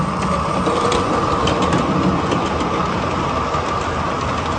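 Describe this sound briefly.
00 gauge model trains running on the layout: a steady rolling whir of wheels on track and motors as a model steam locomotive hauls a rake of coaches past.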